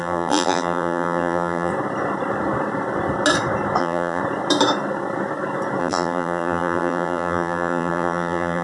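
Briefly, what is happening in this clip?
Metal spoon clinking and scraping against the side of a large metal cooking pot while gently mixing cooked sweet rice.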